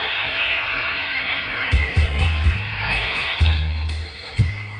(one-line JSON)
{"title": "清泉里保安宮, Shalu Dist., Taichung City - Community party", "date": "2017-10-09 20:12:00", "description": "In the temple, Traffic sound, Firecrackers and fireworks, Community party, Binaural recordings, Sony PCM D100+ Soundman OKM II", "latitude": "24.24", "longitude": "120.61", "altitude": "201", "timezone": "Asia/Taipei"}